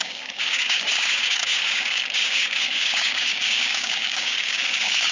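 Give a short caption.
Specialized Epic Pro mountain bike descending fast on a dirt singletrack: a steady rush of wind and tyre noise on the dirt, with constant rattling and clicking over the bumps.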